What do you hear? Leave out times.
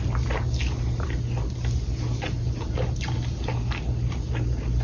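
Close-miked chewing of spicy beef kapao fried rice, with scattered short clicks from mouth and utensils and a steady low hum underneath.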